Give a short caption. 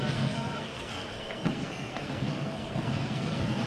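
Steady murmur of a large crowd of spectators.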